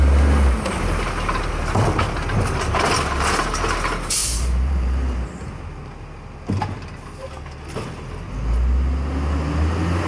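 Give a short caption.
Heil automated side-loader garbage trucks at work: the diesel engine runs and revs up and down several times as the hydraulic arm lifts and dumps curbside carts.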